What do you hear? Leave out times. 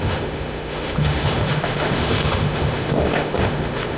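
Two puppies playing and scuffling.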